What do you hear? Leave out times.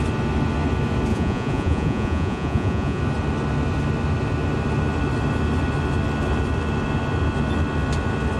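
Airliner cabin noise from a passenger seat: the steady drone of the jet engines and rushing air.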